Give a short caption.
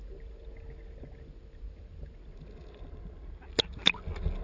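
Muffled underwater sound picked up by a GoPro Hero 2 in its housing just below the surface.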